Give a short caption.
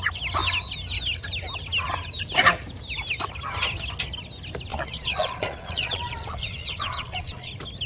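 A flock of hens and young chickens calling while feeding: a constant stream of short, high, falling peeps with clucks among them. Scattered sharp taps come through the calling.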